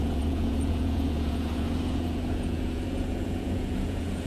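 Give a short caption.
A loaded truck's diesel engine running steadily under way, heard from inside the cab over road noise.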